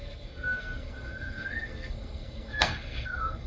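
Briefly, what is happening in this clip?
A person whistling a tune, a single clear pitch stepping up and down in held notes with short breaks, over a steady low rumble.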